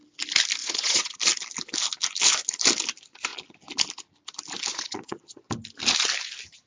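Foil wrapper of a Playbook football card pack crinkling and tearing as it is ripped open and the cards are pulled out. The rustling comes in irregular spells and stops shortly before the end.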